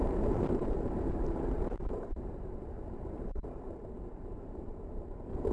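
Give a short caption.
Continuous rumble of a DN iceboat's steel runners sliding over hard ice while under sail, mixed with wind rushing across the microphone. The noise swells and eases several times.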